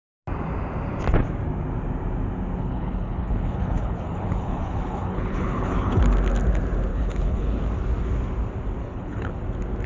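A small body camera being handled as it starts recording, its microphone picking up rubbing and a sharp knock about half a second in and another near the end. Behind this is a steady low street and traffic rumble that swells for a moment in the middle.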